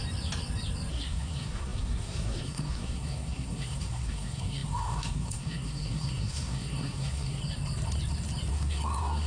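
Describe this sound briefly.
Steady high-pitched chirring of night insects over a constant low rumble.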